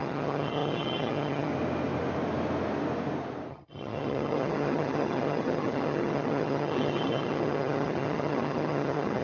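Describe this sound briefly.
Steady drone of running machinery in a large machine shop, with a low hum underneath and faint high squeals now and then.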